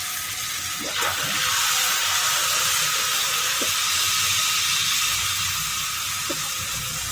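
Hot cooking oil in a wok sizzling steadily as spoonfuls of peyek batter fry in it, with a few scattered small pops. The sizzle swells about a second in.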